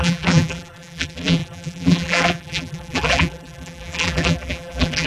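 A catamaran's hinged cabin window hatch being swung shut and latched: a series of short clicks and knocks, about one a second.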